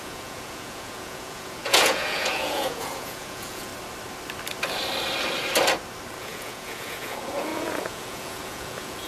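A DVD player's disc-tray motor whirring in two short runs, about two and five seconds in, and a cat meowing near the end.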